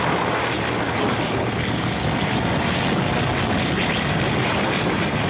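Ducati Streetfighter 848's L-twin engine running at a steady cruising speed, with wind noise on the microphone.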